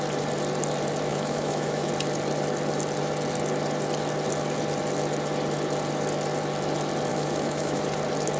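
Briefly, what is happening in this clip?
Steady running of aquarium equipment: a pump humming and water moving.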